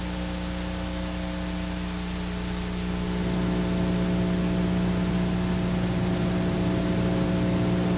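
Steady low electrical hum with a faint hiss, getting a little louder about three seconds in.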